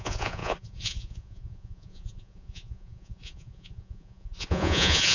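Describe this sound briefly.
Light clicks and clatter of small die-cast toy cars and plastic packaging being handled.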